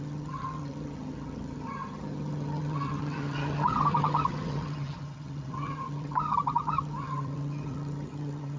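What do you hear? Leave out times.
Zebra dove (perkutut) cooing.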